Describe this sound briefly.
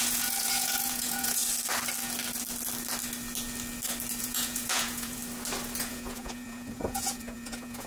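Scrambled eggs and sliced mushrooms sizzling in a metal pan as a metal spatula stirs and scrapes them, with many sharp clicks of metal on metal.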